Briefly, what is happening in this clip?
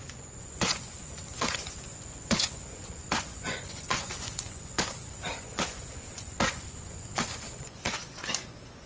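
An axe chopping into a palm trunk.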